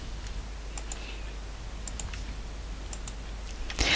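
Steady low background hiss with a handful of faint, sharp clicks scattered through it.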